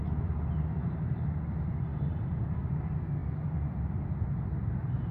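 Steady low engine rumble of an approaching GE U20 diesel-electric locomotive.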